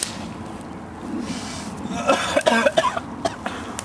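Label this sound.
cough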